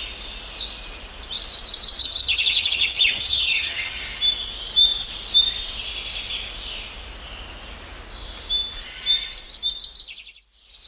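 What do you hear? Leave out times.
Small birds chirping and trilling in quick, repeated phrases, loud and busy throughout.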